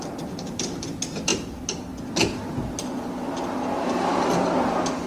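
Screwdriver tightening a hose clamp on a dishwasher drain hose: a series of irregular small ticks and clicks, thinning out after about three seconds. The sound cuts off abruptly near the end.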